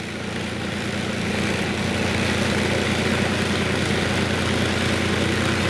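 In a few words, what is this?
engine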